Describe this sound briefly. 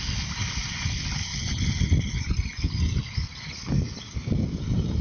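Water from a garden hose hissing into a plastic one-gallon pump-sprayer jug.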